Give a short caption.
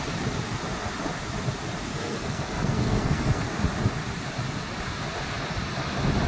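Tamda Ghumar waterfall plunging over a cliff: a loud, steady roar of falling water with a deep rumble that swells and fades.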